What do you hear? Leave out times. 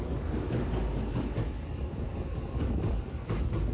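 A JR Central 315 series electric train running past at close range.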